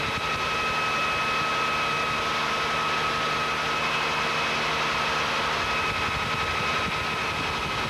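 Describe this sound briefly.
Helicopter in flight heard from inside the cabin: a steady drone of engine and rotor with a constant high whine over it.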